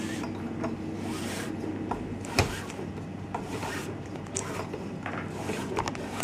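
Nylon paracord being threaded through a metal carabiner and pulled along, rubbing against the hands with a soft, uneven rustle, with a few small sharp clicks, the loudest nearly two and a half seconds in.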